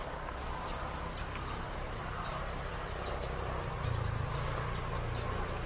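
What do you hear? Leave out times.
Steady chorus of insects in riverside vegetation.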